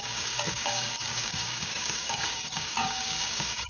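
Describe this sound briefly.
Diced onion and garlic sizzling in hot oil in a stainless steel pot while a spoon stirs them, scraping the pot.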